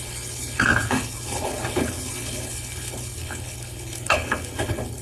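Ground green-pea paste sizzling faintly in oil in a frying pan while a spatula scrapes and stirs it across the pan, with a few sharp scrapes, loudest about a second in and again just after four seconds. The paste has been fried until dry.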